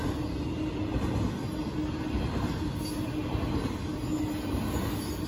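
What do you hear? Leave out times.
Union Pacific double-stack intermodal train's container cars rolling past close by: a steady rumble of wheels on rail with clickety-clack, and a steady low whine running through it.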